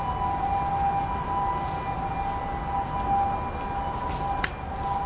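A steady whine of two held tones, one slightly higher than the other, over a low rumble, with one sharp click about four and a half seconds in.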